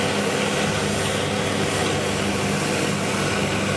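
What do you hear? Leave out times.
Farmall 400 tractor engine running steadily under heavy load as it drags a weight-transfer sled.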